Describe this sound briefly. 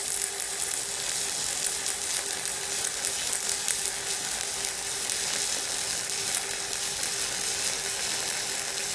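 Shielded metal arc (stick) welding arc burning a Böhler Fox EV 50 low-hydrogen electrode at 120 amps, with a steady crackling sizzle.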